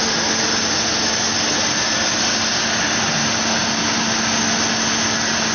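Hyundai-WIA WH 63 horizontal machining centre running under power: a steady high hiss over a constant low hum, with no change through the stretch.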